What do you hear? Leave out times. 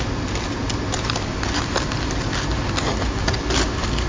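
Steady low rumble of street ambience with traffic.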